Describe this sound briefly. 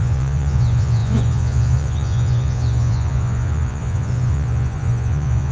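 Outdoor ambience.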